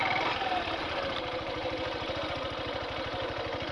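Yamaha Factor 150's single-cylinder four-stroke engine running steadily at low revs, an even low pulsing with a slightly wavering note above it.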